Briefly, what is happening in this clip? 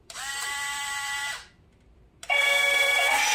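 Small electric drive motor and gears of a 1/32 radio-control Isuzu Erga model bus whining as it drives across a hard floor.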